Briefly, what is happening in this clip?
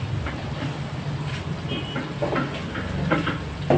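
Food shallow-frying in hot oil in a steel pan over a wood fire: a steady sizzle broken by scattered pops and crackles.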